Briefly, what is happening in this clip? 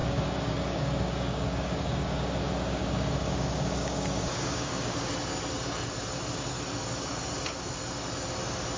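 Hammelmann DockBoy hull-blasting carrier's machinery running steadily, a loud hum and drone with a few steady tones, shifting abruptly in character several times.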